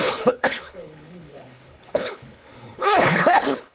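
A man coughing and clearing his throat as he eats spicy noodles, reacting to the chili heat. A harsh cough at the start, a few short throat sounds, and a longer hoarse, voiced gasp about three seconds in.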